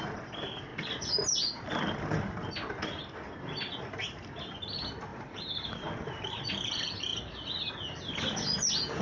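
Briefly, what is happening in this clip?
Small caged finches chirping in quick, high, scattered notes.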